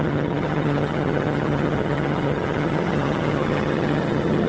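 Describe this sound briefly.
Motorboat engine running steadily at cruising speed, heard from on board, an even drone with a hiss of wind and water over it.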